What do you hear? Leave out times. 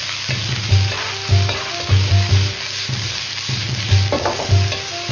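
Vegetables sizzling loudly as they are stir-fried in a hot oiled wok, moved about with a metal ladle.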